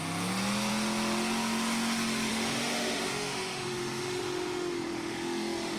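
Big-block Chevy V8 in a lifted mud truck revving up hard about a second in, then held at high revs as the truck runs through the mud pit on its 54-inch bogger tires.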